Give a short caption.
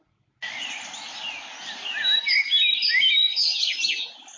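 Many small birds chirping and twittering densely, with one high note repeated over and over.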